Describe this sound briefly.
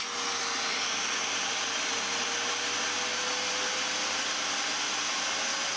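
Hoover Telios Pets 1700 bagged cylinder vacuum cleaner running steadily, far from silent but not unpleasant and without a high-pitched scream.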